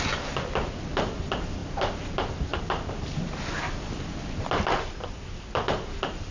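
Sharp clicks from a pen, two or three a second and unevenly spaced, with a louder pair about four and a half seconds in.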